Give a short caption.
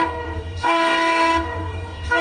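Indian Railways diesel locomotives sounding multi-tone chord horns. In the first part, a horn gives a short blast.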